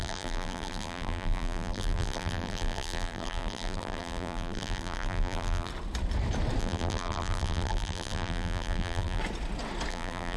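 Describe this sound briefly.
Mountain bike riding a dirt trail: tyres running over rough ground with constant clicking and rattling from the bike, under a steady low rumble.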